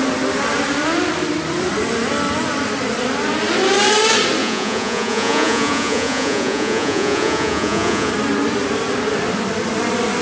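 Several small single-cylinder race-car engines running together, their pitches rising and falling as they rev, with one revving sharply high about four seconds in.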